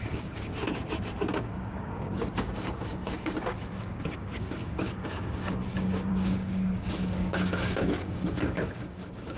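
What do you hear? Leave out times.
Stiff bristle brush scrubbing and scraping dried mud-nest debris off a TV's sheet-metal back panel, in many short, irregular scratchy strokes.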